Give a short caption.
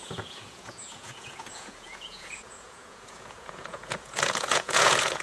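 Honeybees buzzing around an opened hive, a steady hum that carries on through.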